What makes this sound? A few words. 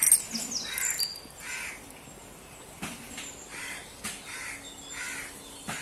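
bird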